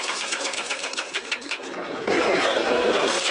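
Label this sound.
power hammer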